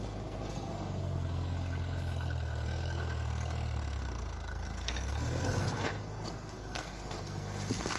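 Farm tractor engine running under heavy load as its front loader pushes a large tree over: the engine note sags and labours about halfway through, then picks back up. Sharp cracks and snaps come around two-thirds of the way in and again near the end as the tree's roots tear loose.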